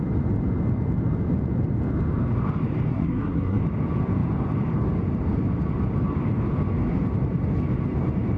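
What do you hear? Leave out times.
Steady rumbling cabin noise inside an N700 series Shinkansen running at high speed.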